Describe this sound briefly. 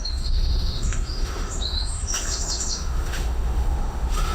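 A small bird chirping.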